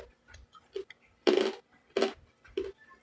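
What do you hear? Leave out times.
Close-miked chewing of a handful of crispy pork and rice.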